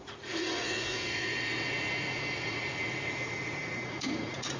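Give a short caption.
Metal parts of a coilover being worked by hand as thin spring packers are fitted.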